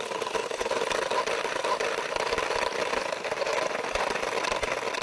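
A small motor running steadily with a buzzing, crackly tone, cutting off suddenly at the end.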